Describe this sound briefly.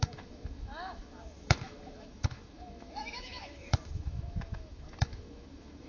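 A beach volleyball being struck by players' hands and forearms in a rally.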